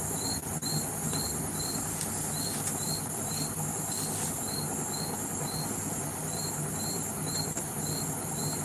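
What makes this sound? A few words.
cricket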